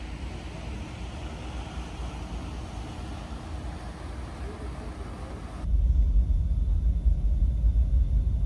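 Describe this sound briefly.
Ambience aboard a car ferry underway.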